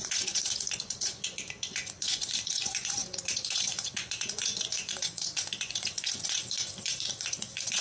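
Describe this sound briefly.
Mustard and fenugreek seeds frying in hot sesame oil in a stainless-steel pan: a steady sizzle with dense, rapid crackling as the mustard seeds splutter.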